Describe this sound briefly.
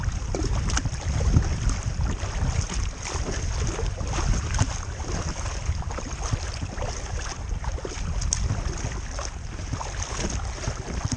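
Paddle strokes splashing in the water beside an Intex Challenger K1 inflatable kayak, with small waves lapping and wind buffeting the microphone.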